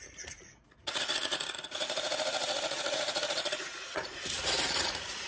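Electric hand mixer whipping custard with whipped-cream powder. The motor starts about a second in and runs steadily, with one sharp click about four seconds in.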